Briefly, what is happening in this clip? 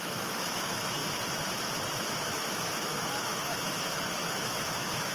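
Steady rushing noise of fast-flowing shallow water.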